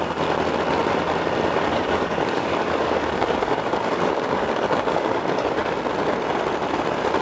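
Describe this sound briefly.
Wind rushing over the microphone of a camera on a moving motorcycle, with the steady low hum of the bike's engine underneath.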